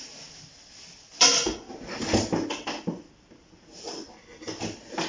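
Cake tins and their packaging being handled during unpacking: a sharp knock about one and a half seconds in, then a run of short knocks and clatters.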